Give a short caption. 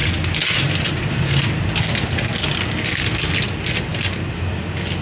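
Soft crackling and rustling with scattered small clicks from handling over the pizza.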